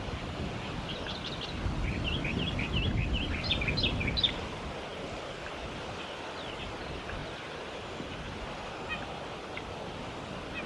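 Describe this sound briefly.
Wind gusting on the microphone several times, as a low rumble. Between and over the gusts, birds give short high chirps in quick runs.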